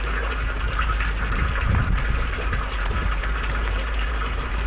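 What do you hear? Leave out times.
Steady low electrical hum with hiss.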